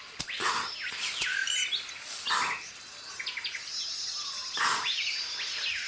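Wild birds calling in short, falling whistled notes over a steady high insect hum, with a few brief rustles.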